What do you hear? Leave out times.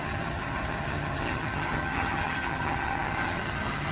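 Flatbed tow truck's engine running steadily while its winch pulls a pickup up the tilted bed.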